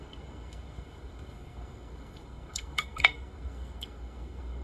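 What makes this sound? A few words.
eating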